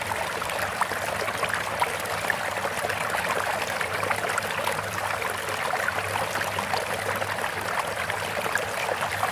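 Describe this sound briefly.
Steady running water, like a trickling stream.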